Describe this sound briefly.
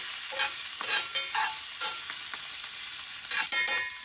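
Sausage, peppers and green onion sizzling in a cast-iron skillet while being stirred, the utensil scraping and knocking against the pan.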